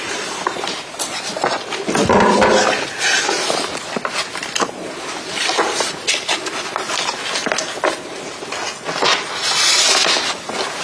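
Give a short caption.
Rustling, clicks and light knocks of handling noise on a microphone.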